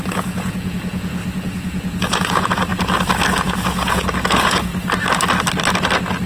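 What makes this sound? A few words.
plastic packet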